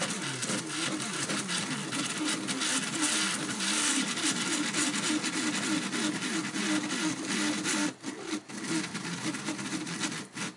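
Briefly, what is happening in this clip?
3D printer's stepper motors whining in tones that rise and fall again and again as the print head moves back and forth laying infill. Underneath is the steady hiss of the hotend's cooling fan.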